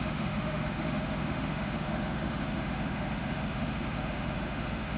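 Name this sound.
vibration roller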